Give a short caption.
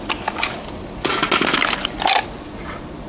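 A series of gunshots at a range, each trailing off in a ringing echo.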